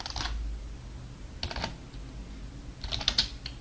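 Typing on a computer keyboard: three short runs of quiet keystrokes as a word is typed.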